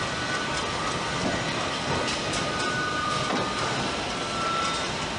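Car assembly-line machinery running: a steady hiss with faint whining tones and a few clanks, the loudest about three and a half seconds in.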